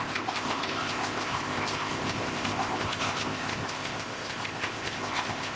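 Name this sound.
steam machinery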